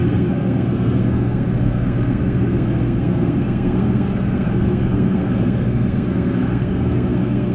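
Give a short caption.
New Holland 7740 tractor's diesel engine running steadily at working speed while it mows pasture with a bush hog rotary cutter, loud and even throughout.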